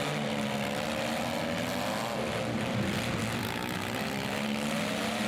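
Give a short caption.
Several minivan engines revving and running at once in a demolition derby, their pitches rising and falling over one another as the vans accelerate, back up and push.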